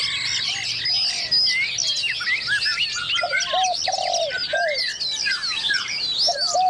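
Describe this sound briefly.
A dense chorus of many songbirds singing and chirping at once.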